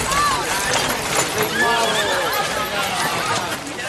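Horses in a street: hooves clip-clopping and whinnying, mixed with people's voices.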